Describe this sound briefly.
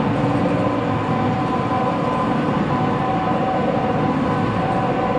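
Soap mixing machine running, its electric motor and gearbox drive giving a loud, steady mechanical hum with several held tones.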